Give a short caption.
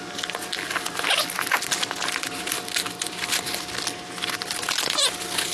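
A small knife cutting packing tape and cardboard as a parcel is opened, heard as a string of irregular clicks, scratches and tearing, with the crinkle of plastic packing being pulled aside.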